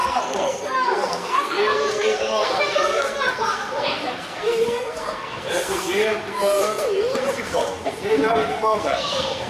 Soundscapes > Indoors
9 - Vozes crianças brincando no pátio da escola - Children voices on school-yard (brazilian portuguese)
Áudio gravado no Colégio Objetivo de Botafogo, na cidade do Rio de Janeiro (Rua Álvaro Ramos, n° 441) no dia 6 de outubro de 2022. Gravação originalmente feita para o documentário "Amaro: O Colégio da Memória", sobre o vizinho Colégio Santo Amaro, que fechou durante a pandemia. Crianças no final do recreio, correndo, gritando, brigando e chorando por uma partida de futebol, brincando, conversando, relativamente distantes do microfone. Vozes de adultos são ouvidas ocasionalmente, funcionárias da escola, falando comigo e com as crianças. Foi utilizado o gravador Zoom H1N. // Audio recorded at the Objetivo School in the Botafogo neighborhood, in Rio de Janeiro, on the october 6th, 2022. Recording originally made for the brazilian documentary feature film "Amaro: The School in Our Memory", which tells the story of the Santo Amaro School, also located in Botafogo, but closed during the pandemic.
arguing, brasil, brasileiros, brazil, brazilians, child, children, escola, football, futebol, infantil, kid, kids, kindergarten, patio, playground, portugues, portuguese, quadra, recreio, school, shcool-yard, soccer, voices, vozerio, walla, yelling